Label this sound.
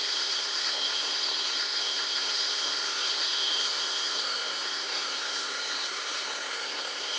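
wood lathe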